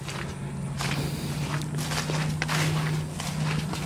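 Footsteps walking over grass and leaf litter, several steps, with a steady low hum underneath.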